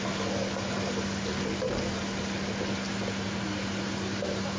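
Sliced onions frying in hot oil with whole spices, a steady sizzle, stirred with a wooden spoon that gives a few light scrapes against the pan. The onions are at the browning stage, close to golden brown.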